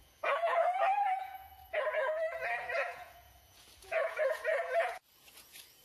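Boar-hunting dog giving three drawn-out cries of about a second each, with a short one right at the start.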